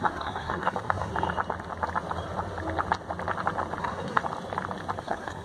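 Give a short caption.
Spring onion curry boiling in an electric rice cooker pot: dense bubbling and popping.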